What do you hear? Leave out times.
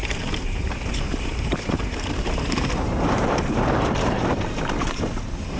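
Wind buffeting an action-camera microphone on a mountain bike descending a rough dirt trail, with the tyres rolling over the ground and the bike rattling on bumps.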